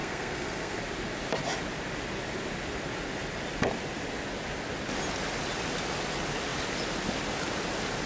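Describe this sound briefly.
Cooking sounds.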